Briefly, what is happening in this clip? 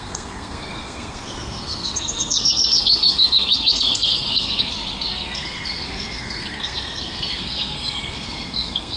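Birds chirping and singing throughout.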